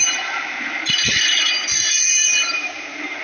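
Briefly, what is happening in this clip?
Automatic bandsaw-blade sharpener grinding the teeth of a steel bandsaw blade with its abrasive wheel.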